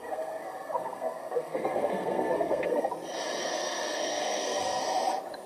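Scuba regulator breathing underwater: a bubbling rush of exhaled air about one and a half seconds in, then a steady hiss of air through the demand valve for about two seconds that cuts off sharply.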